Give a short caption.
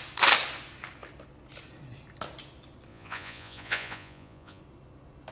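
Makita TD110D 12-volt impact driver loosening screws in short bursts of rapid hammering.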